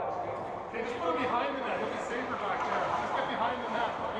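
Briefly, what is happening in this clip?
Reverberant, overlapping chatter of several hockey players' voices echoing in an ice rink, with occasional sharp knocks and bangs scattered through it.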